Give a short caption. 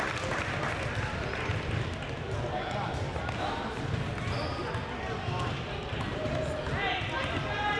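A basketball being dribbled and bouncing on a hardwood gym floor during a youth game, with players running. Voices shout and chatter throughout, ringing in the large gym.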